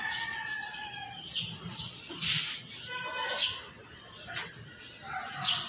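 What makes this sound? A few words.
bird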